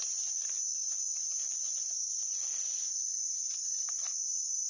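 A steady, high-pitched insect drone, with faint rustles and scrapes as a knife digs into dry leaf litter.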